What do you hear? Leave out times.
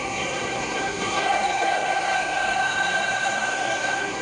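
Romaxx WD-1 CNC router machining a maple board.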